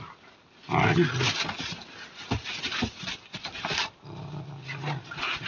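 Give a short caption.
Puppies playing tug-of-war over a rope toy, giving low play growls.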